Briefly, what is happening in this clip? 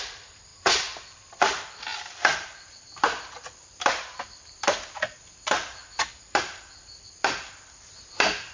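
Machete chopping into a bamboo pole.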